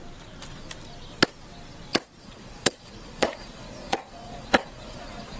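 A cleaver chopping through a snake's body onto a wooden chopping block: six sharp chops, about one every two-thirds of a second, starting about a second in.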